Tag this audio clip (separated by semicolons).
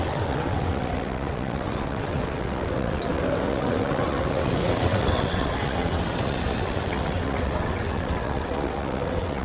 ambient; ambiente; birds; burburinho; buzz; carros; cars; cidade; city; day; dia; field-recording; moto; motorcycle; noise; passaros; rua; ruido; street; traffic